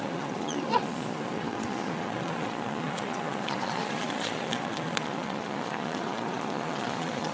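Police cars and a pickup truck passing slowly and close by in a procession, a steady sound of engines and tyres on the road. A short, sharp rising sound stands out about half a second in.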